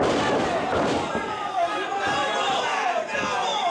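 A wrestler's body slamming onto the ring canvas with a sharp thud just after the start, followed by a small crowd shouting and cheering in reaction.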